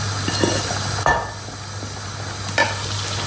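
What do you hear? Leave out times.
Wooden spoon knocking and scraping against the rim of a frying pan as fried onions with tomato paste and pepper flakes are scraped into a pot of soup: sharp, irregular taps.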